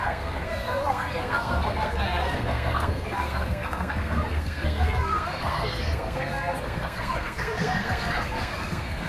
Minsheng Rd., 羅東鎮集祥里 - Night Market
walking in the Night Market, Traffic Sound